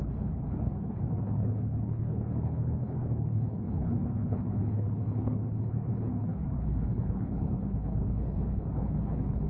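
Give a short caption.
Hino PDG-KV234N2 city bus running on the road: a steady diesel engine and drivetrain drone with road noise, the engine note stepping up and down several times as the bus changes speed.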